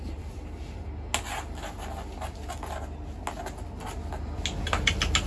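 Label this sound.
cat toy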